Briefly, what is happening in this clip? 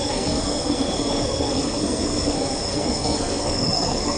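Passenger train coaches running on steel rails, heard from an open coach doorway. Over a steady running rumble.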